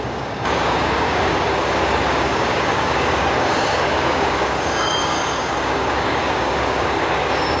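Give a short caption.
JR Shikoku 2000 series diesel train standing at a platform with its diesel engines idling steadily.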